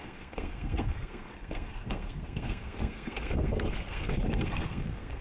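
Mountain bike ridden over a snowy trail: wind buffeting the microphone over the rumble of tyres and frame, with irregular knocks and rattles that grow louder about two-thirds of the way through.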